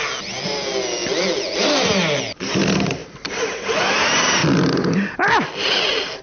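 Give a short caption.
Cordless drill driving screws into timber in a series of short bursts, its motor pitch rising and falling with each run-up and stop.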